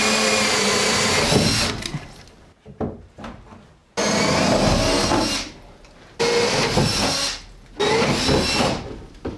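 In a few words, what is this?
drill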